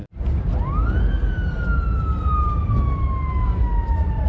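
A siren winds up quickly about a second in, then falls slowly and steadily in pitch as it winds down. A steady low rumble runs underneath, and the sound cuts out briefly near the start.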